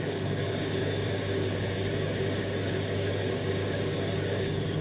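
Electric pottery wheel motor running at a steady speed: an even hum with a faint hiss.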